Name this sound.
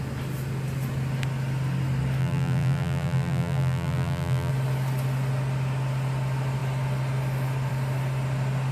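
delivery robot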